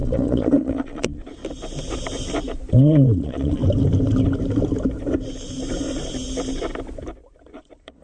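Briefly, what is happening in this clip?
Scuba diver breathing through a regulator underwater.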